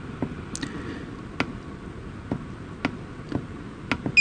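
Light separate clicks, about eight over four seconds, from the control knob of a Quicko T12-952 soldering station being worked through its calibration menu, then one short high beep from the station's buzzer near the end.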